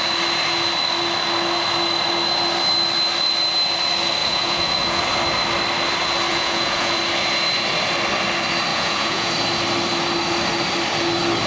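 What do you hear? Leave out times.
Jet engines of a KLM Boeing 747 running at takeoff power: a loud, steady rush of jet blast with a high whine and a low hum held through it.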